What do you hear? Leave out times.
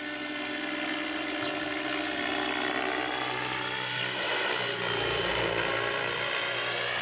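Radio-controlled model helicopter in flight.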